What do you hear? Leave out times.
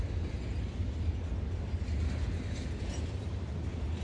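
Double-stack intermodal freight train rolling past close by: a loud, steady low rumble of the cars with the clickety-clack of wheels over rail joints.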